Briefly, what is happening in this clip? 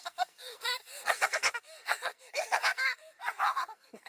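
Young boy laughing hard in rapid, high-pitched bursts that break and restart again and again.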